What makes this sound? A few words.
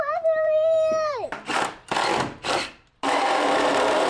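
power tool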